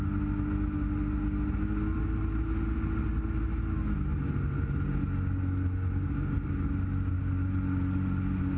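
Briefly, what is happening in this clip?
Jet ski engine running steadily under way, its pitch shifting slightly with the throttle.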